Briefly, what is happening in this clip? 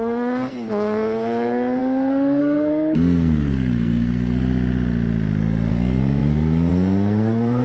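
Sport motorcycle engines at full throttle, accelerating hard through the gears: the pitch climbs steeply and drops back at each upshift, over and over.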